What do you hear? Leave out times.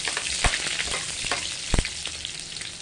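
Sliced onions dropped into hot oil in a frying pan.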